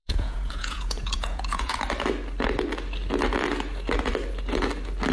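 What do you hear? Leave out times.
Hard clear ice being chewed close to the microphone.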